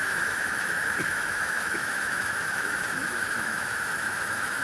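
Two ground fireworks fountains burning, spraying sparks with a steady, unbroken hiss that has a shrill edge.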